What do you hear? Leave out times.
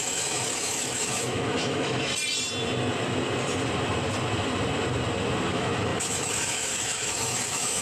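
Bar-bending machine running, its turntable slowly winding a square steel bar into a scroll around the centre die: a steady mechanical rubbing and grinding noise whose high hiss drops away and returns several times.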